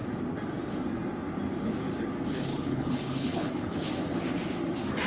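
Steady low rushing noise of the gas burners firing a glassblowing glory hole and furnaces. Some fainter, higher sounds come and go in the second half.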